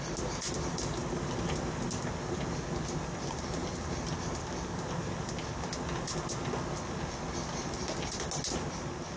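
Wood fire crackling in a perforated metal drum fire pit: irregular sharp pops and snaps, with a quick cluster of them near the end, over a low steady rush.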